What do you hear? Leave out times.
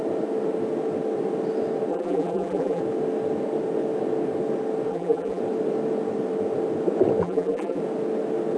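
A steady, single-pitched hum with low background noise.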